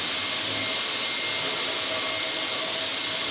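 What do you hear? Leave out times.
Linax K-30ENV concrete floor grinder running steadily as its grinding head works across a concrete floor, together with its hose-connected dust extractor.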